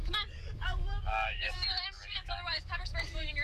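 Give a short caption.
A young girl crying and wailing in high, wavering cries, over a steady low rumble.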